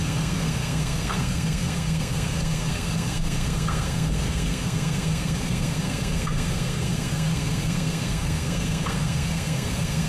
Rijeka, Croatia, LPG flow - LPG flow
PrimoMic EM172 -> Sony PCM-D50
Grad Rijeka, Primorsko-Goranska županija, Hrvatska, 17 March